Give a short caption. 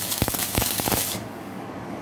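Workshop noise.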